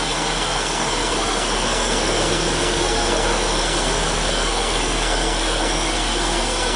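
Steady, unchanging hiss with a low hum underneath. It starts and stops abruptly.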